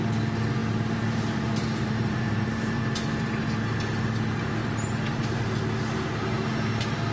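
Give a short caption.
Heavy diesel engines of a paving machine and a dump truck running steadily, a deep even drone with a constant hum, while the truck tips base course aggregate into the paver. Scattered light clicks and knocks sound over it.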